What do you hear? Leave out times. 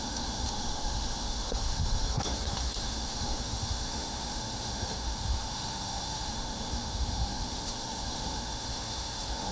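Steady mechanical hum, with scattered clicks and knocks as plastic floor-drain parts are handled by gloved hands.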